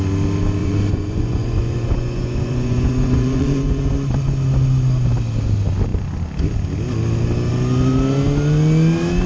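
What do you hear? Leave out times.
Sport motorcycle engine heard from the rider's seat while riding, the revs climbing in several long pulls through the gears.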